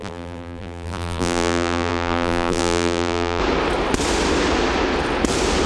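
Gloved punches landing on a heavy punching bag, a sharp hit about every second and a half, over a loud continuous crackling noise that starts about a second in.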